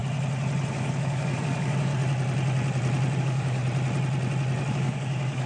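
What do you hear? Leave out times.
Buell Lightning motorcycle V-twins idling steadily, one after another. The first is loud.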